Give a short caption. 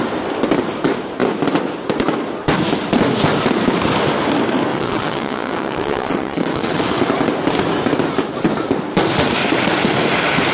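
Large aerial fireworks display.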